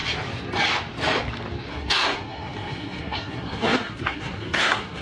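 Shovels scraping and scooping into a pile of sand and gravel: a series of short gritty scrapes, one every second or so at an uneven pace.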